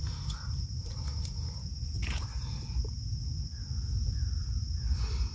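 Outdoor garden ambience: a steady low rumble with an unbroken high-pitched tone over it, and a few faint clicks.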